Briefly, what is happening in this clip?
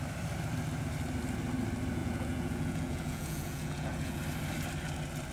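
Fuel-injected 350 cubic-inch small-block V8 of a 1959 Chevrolet Apache 3100 pickup running at low speed as the truck pulls out and drives off.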